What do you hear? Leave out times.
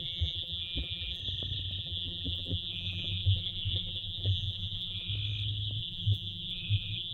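Night chorus: insects trill steadily and high-pitched.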